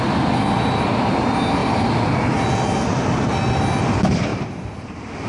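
Steady highway traffic noise, broken about four seconds in by one sharp bang: a gas cylinder exploding in the burning truck.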